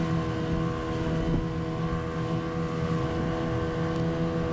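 25 hp Yamaha outboard motor on a small inflatable boat running steadily under way, an unchanging engine hum over a rushing noise of wind and water.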